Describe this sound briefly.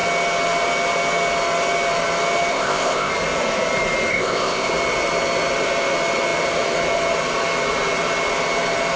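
Small electric pump running steadily, draining a water heater tank through a garden hose.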